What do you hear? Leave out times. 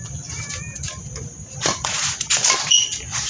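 Badminton rally: rackets striking a shuttlecock with sharp cracks at irregular intervals, and short high squeaks of shoes on the court, with players' voices in between.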